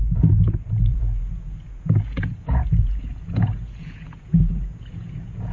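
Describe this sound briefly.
Water splashing and sloshing against a Trak kayak's deck and hull under a low rumble of wind on the microphone.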